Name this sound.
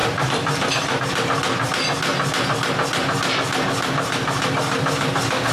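power hammer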